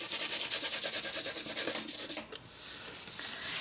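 A graphite pencil shading on paper with light pressure: quick, even back-and-forth strokes with the side of the lead, several a second. The strokes stop about two and a half seconds in, leaving only faint rubbing.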